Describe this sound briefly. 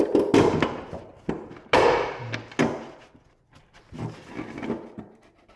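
Irregular thuds, knocks and metal clanks of parts and tools being handled and struck during dismantling work on a Land Rover Defender.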